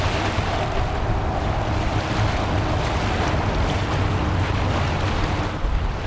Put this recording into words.
Recorded the noise of the sea, waves and motorway at a remote beach under the motorway on the North Shore.